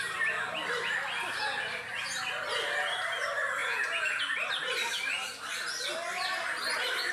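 Bornean white-rumped shamas singing loudly and without pause, competing against one another: a dense run of rich whistles, slurred phrases, rapid chips and harsh notes.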